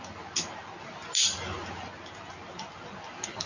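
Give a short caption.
Irregular small plastic clicks and snaps from a Bakugan figure's hinged parts being folded by hand into its ball form.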